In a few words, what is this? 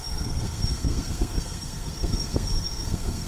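drone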